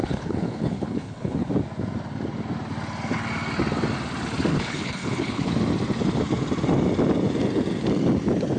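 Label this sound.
utility vehicle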